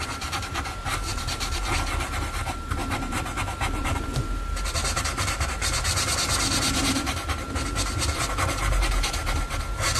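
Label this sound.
marker pen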